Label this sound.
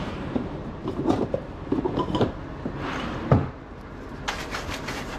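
air duster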